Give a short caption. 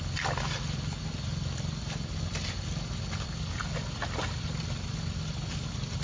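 Hoe blades cutting into and slapping wet paddy mud while a rice-field bank is built up, in scattered short strokes.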